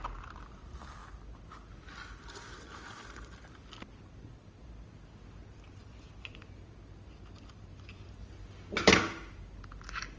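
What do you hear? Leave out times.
Hands handling small plastic objects: scattered light rustles and clicks.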